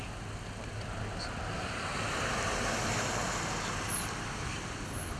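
Wind rumbling steadily on the microphone, with a broader rush of noise that swells about two seconds in and eases off again. Two faint, short high chirps come near the end.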